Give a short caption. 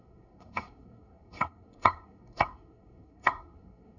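Sharp, short knocks at uneven intervals.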